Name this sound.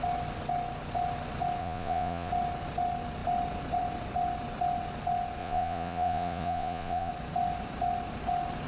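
level crossing bell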